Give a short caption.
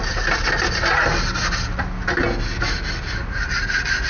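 Rapid back-and-forth scrubbing, many quick rasping strokes.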